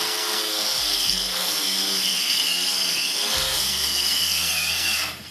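Stark CAG 1800 cordless angle grinder running a wire cup brush against rusty steel angle: a high whine over harsh scratching, the whine sagging in pitch as it is pressed harder. Near the end the motor cuts out abruptly as its overload protection trips under heavy pressure.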